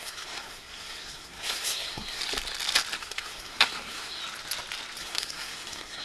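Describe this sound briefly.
Clear plastic flower sleeves crinkling and gerbera stems rustling as hands sort and bundle the flowers, in short scattered crackles.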